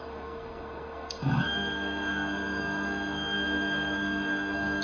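Stepper motors of a 3D printer converted into a pick-and-place machine driving the head during homing: after a couple of light clicks, a pitched motor whine sweeps up about one and a half seconds in, holds steady for over three seconds, and stops just before the end.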